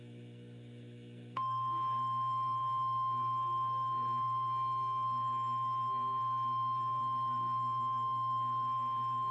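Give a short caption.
NOAA Weather Radio warning alarm tone.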